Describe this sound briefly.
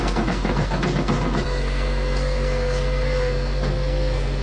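Bobcat MT100 mini track loader's engine running steadily.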